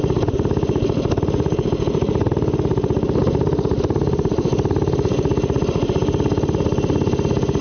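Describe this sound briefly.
Minibike's small engine running steadily while being ridden, its pitch wavering a little with the throttle.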